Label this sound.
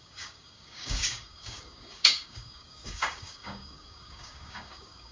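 spatula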